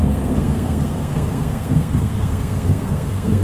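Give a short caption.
Long rolling thunder rumble over steady rain.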